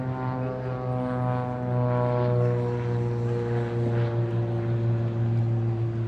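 Loud, steady engine drone whose pitch slowly falls throughout.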